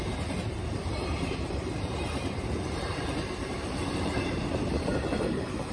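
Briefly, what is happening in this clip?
Double-stack container freight cars rolling past steadily, a loud continuous rumble of steel wheels on the rails.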